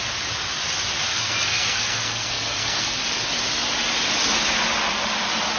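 Steady rain on a wet street, with passing traffic hissing on the wet road; the hiss swells twice.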